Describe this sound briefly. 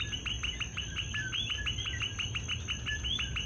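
A chorus of common coquí frogs, many calling their two-note "co-quí" over and over in overlapping succession, each call ending in a short rising chirp. A steady high-pitched hum runs beneath them.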